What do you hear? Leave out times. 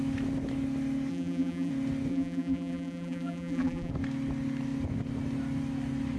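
A heavy engine, most likely the fire tender's, running steadily.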